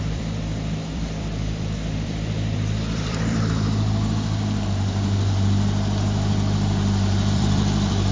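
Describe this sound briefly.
Diesel engines of sand-hauling light dump trucks, among them a Hino Dutro, running as they drive past on a dirt road.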